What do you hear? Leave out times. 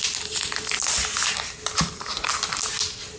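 Plastic zip-top bag crinkling and rustling as it is handled.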